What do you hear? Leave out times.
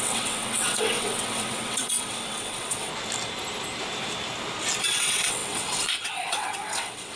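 Scattered light clinks and taps of metal bangles and finger rings against a steel plate and bowl as rice and curry are mixed and scooped up by hand.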